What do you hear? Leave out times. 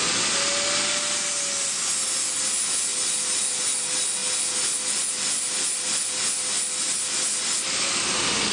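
Electric angle grinder starting up and grinding metal off the edge of an engine flywheel on a balancing machine, taking off a small amount of weight to correct its imbalance: a steady whine under a hissing grind.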